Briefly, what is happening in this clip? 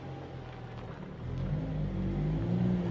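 A Ford Fiesta hatchback's petrol engine accelerating as the car drives past close by.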